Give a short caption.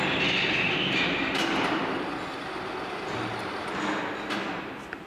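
Electric three-wheeled mini dumper with shaft drive driving slowly on concrete: its motor and drivetrain running with the rattle of the steel frame and tipper bucket, and a few sharp knocks along the way.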